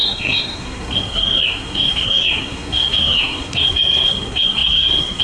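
A small songbird singing a quick run of short, high, clear notes, each holding its pitch and then dropping at the end, about two a second and often in pairs.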